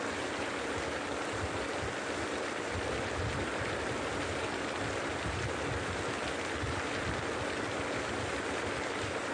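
Steady rushing splash of a pond aerator churning the water surface, with irregular low rumbles underneath.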